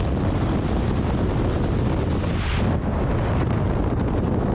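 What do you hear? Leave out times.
Skydiving freefall wind rushing over a helmet-mounted camera's microphone, loud and steady.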